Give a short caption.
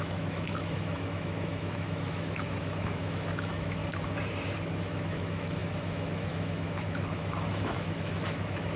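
Close-up chewing and wet mouth sounds of someone eating chicken satay and rice, with small scattered clicks and smacks over a steady low hum.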